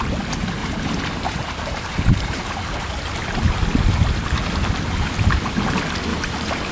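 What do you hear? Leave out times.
Heavy thunderstorm rain falling steadily, with dense pattering and running, trickling water.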